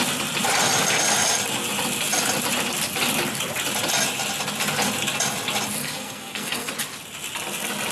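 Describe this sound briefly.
Steel car-body rotisserie carrying a VW Karmann Ghia shell being pushed across concrete on its caster wheels: the wheels rolling and the metal frame rattling and clicking.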